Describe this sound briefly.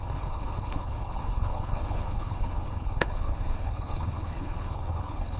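Motorcycle engine running steadily while being ridden.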